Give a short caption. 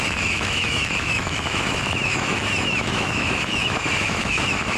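Beehive fireworks barrage: swarms of small rockets firing at once, with a dense, unbroken crackle of pops and bangs under a steady shrill whizzing.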